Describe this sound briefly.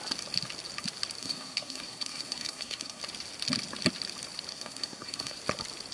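Underwater ambience on a snorkelling camera: a steady crackle of many small clicks over a watery hiss, with a thin steady high tone and a few soft low thuds.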